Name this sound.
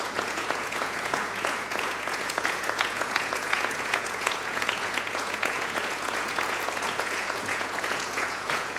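applause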